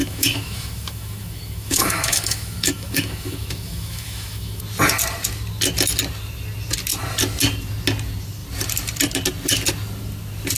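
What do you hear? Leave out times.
A 3/8-inch socket ratchet clicking in short irregular runs, with pauses between them, as it tightens the bolts of a fluid flywheel flange, over a low steady hum.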